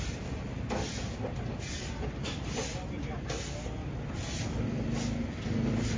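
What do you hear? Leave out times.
Night city street ambience: steady traffic rumble with people's voices in the background.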